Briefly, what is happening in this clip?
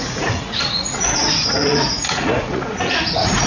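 Songbirds singing: several short, high, rapid trills one after another.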